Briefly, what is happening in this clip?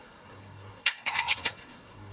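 Screwdriver working the screws out of the metal gear housing of an old National corded drill: small metallic clicks and scrapes.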